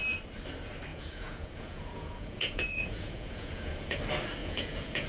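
Turnigy 9X radio transmitter beeping as its menu keys are pressed: three short high beeps a few seconds apart. Light clicks of the buttons come in between.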